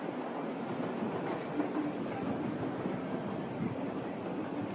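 A train running on the railway tracks below, heard from high above as a steady, even noise with a faint tone in it around the middle.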